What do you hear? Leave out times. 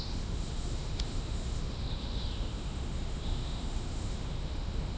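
Garden songbirds singing.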